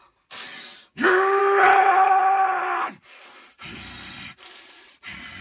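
A man's wordless yell of excitement: a short cry just under half a second in, then a long yell held on one pitch for about two seconds, followed by fainter, rough broken sounds.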